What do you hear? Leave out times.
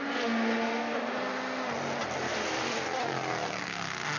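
Toyota GR Yaris Rally1 rally cars' 1.6-litre turbocharged four-cylinder engines revving hard on a tarmac stage, the pitch climbing and dropping again and again through gear changes and lifts off the throttle, across a few separate passes.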